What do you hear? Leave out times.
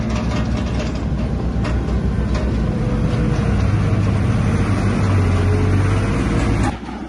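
Diesel engine of heavy earthmoving machinery running steadily with a deep low drone.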